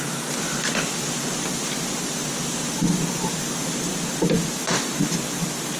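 Handling noise from working at the wooden deck framing with a string line: a scattering of short knocks and clicks, the loudest pair about four and a half to five seconds in, over a steady background hiss.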